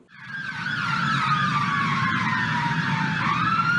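Emergency vehicle sirens. About half a second in, one loud wail starts and falls slowly in pitch for about three seconds before rising again, with a second, faster-warbling siren behind it and a low traffic rumble underneath.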